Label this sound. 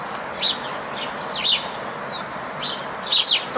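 chicken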